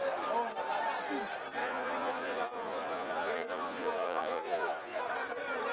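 Football crowd chattering and calling out, many voices overlapping without a break.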